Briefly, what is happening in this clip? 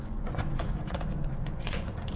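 King crab leg shell being cut with kitchen shears and snapped apart by hand: scattered, irregular sharp cracks and clicks over a steady low room hum.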